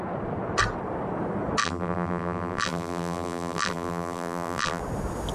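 Clock ticking once a second, seven sharp ticks. Near the end a low hum and a falling, sweeping tone come in.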